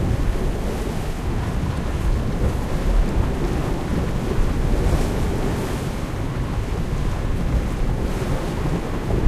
Sea (under a rock)
Phasing, Field-recording, Sea, Waves